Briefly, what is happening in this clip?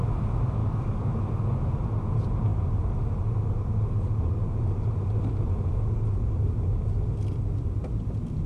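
Steady road and engine noise inside a moving car's cabin, a deep continuous rumble.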